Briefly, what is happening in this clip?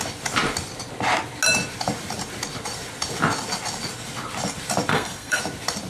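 Wire whisk beating sugar and egg yolks in a ceramic bowl: rapid light ticking and scraping of the metal wires against the bowl, with a few louder clinks.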